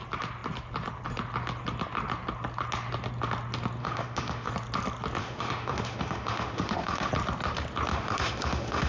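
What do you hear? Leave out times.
Hoofbeats of a horse pulling a two-wheeled cart along a paved road, clip-clopping steadily and growing louder as it approaches.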